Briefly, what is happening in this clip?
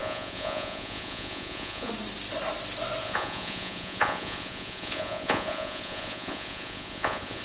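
Boiled potato cubes sizzling in oil in a frying pan while a wooden spatula stirs and turns them, with irregular knocks and scrapes of the spatula against the pan over a steady sizzle.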